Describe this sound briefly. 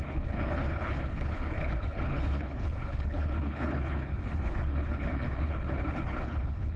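Small race car engine running steadily, heard close up from the car itself.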